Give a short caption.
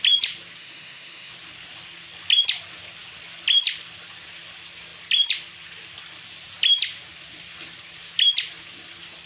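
Prenjak calling energetically.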